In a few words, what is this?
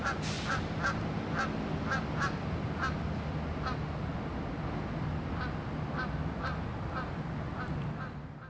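train bell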